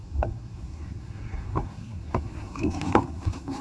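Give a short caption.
A steel pry bar levering a wooden railing board up onto hog-wire fencing: irregular knocks and clicks of metal against wood and wire throughout.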